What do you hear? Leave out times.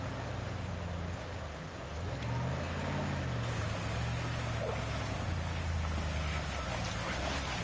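A Land Rover Defender's engine working in low gear through a rocky creek crossing.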